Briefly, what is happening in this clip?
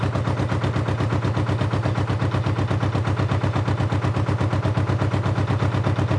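Canal narrowboat's engine chugging steadily under way, heard on board, as a fast, even run of low beats.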